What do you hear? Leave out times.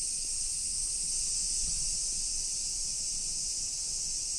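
A dense chorus of cicadas: a steady, high, unbroken buzz that slowly grows louder.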